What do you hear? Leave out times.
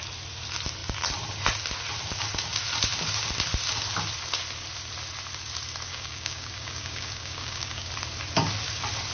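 Ginger, curry leaves and fenugreek seeds sizzling in hot oil in a wok, with a spatula clicking and scraping against the pan as they are stirred.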